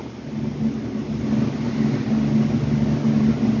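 Steady low background hum with faint room noise.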